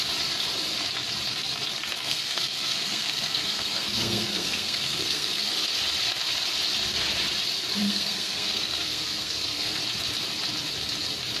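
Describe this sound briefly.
Chopped onions sizzling in hot oil in a kadhai over a cumin tempering.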